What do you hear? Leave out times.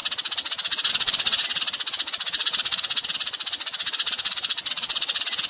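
A flock of Eurasian tree sparrows chirping and chattering continuously in a dense, unbroken chorus: the sparrows' flock-gathering call, played as a lure to draw other sparrows in.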